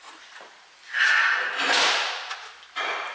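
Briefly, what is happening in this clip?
Scattered handling noises from someone moving about at an open car engine bay: brief rustles and a few soft knocks and clicks.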